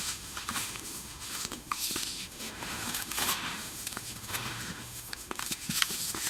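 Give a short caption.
Hands squeezing and crumbling dry, powdery red dirt: an irregular gritty crunching and crackling of many small clicks, with fine soil sifting back down between the fingers.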